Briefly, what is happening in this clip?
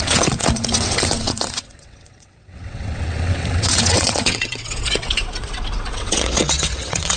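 Car tyre rolling slowly over Rubik's cubes and other hard plastic toys, crushing them with runs of sharp cracks and snaps over a low rumble of tyre and engine. The sound comes in three separate takes.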